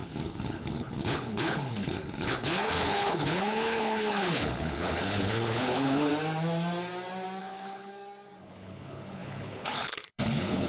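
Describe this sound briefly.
Maserati Tipo 61 Birdcage's 2.9-litre straight-four racing engine revved several times, its pitch rising and falling.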